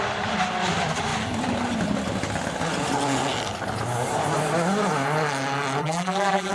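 Hyundai i20 N Rally1 rally car's turbocharged four-cylinder engine under hard acceleration out of a corner. The engine note holds, drops as the driver lifts about halfway through, then climbs twice through the gears as the car comes past.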